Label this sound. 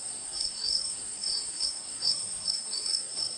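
cricket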